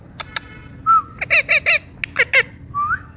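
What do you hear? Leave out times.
Indian ringneck parakeet calling.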